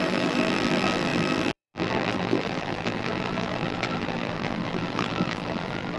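Steady machine noise with a thin high whine over it. It drops out for a moment about one and a half seconds in, then carries on much the same.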